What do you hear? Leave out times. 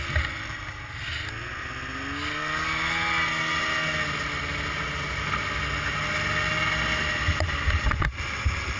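Snowmobile engine running under way, its pitch rising and falling repeatedly as the throttle is worked.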